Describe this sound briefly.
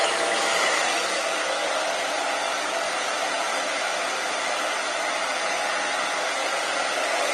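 Handheld blow dryer running steadily, drying hair to make it completely dry before heat styling.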